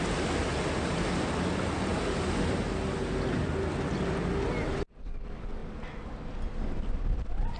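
Amphibious bridging vehicle's engine running as it drives into a river, with a loud, even noise of water and wind. After a sudden cut there is an uneven rumble, and near the end a ship's horn starts to sound, one steady low blast.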